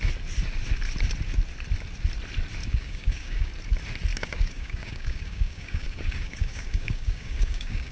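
Mountain bike riding fast down a rocky trail: tyres rolling over stone and gravel and the bike rattling over bumps, with an uneven low rumble of wind buffeting the microphone and scattered sharp knocks.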